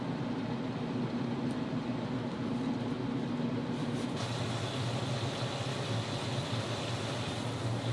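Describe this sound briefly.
Commercial kitchen work.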